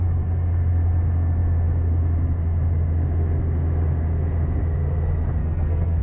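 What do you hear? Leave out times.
Yamaha FJR1300AE motorcycle's inline-four engine running on the road.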